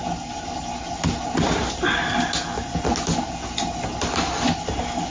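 Fingers picking at the plastic shrink wrap on a cardboard box: a handful of sharp crackles and taps, spaced irregularly through the middle, over a faint steady hum.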